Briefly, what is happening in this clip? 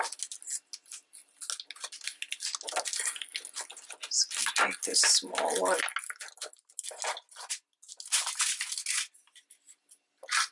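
Clear plastic stamp sheet crinkling and rustling in short bursts as a clear text stamp is peeled from it and handled.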